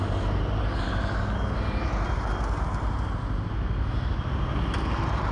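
Steady road noise from a moving vehicle, with a single sharp click about four and a half seconds in.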